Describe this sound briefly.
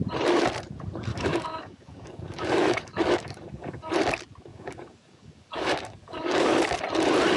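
RC car driving over loose gravel and dirt.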